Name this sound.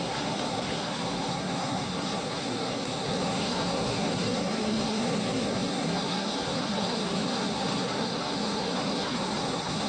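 machine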